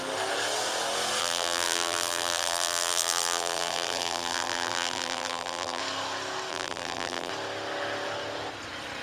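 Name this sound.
drag car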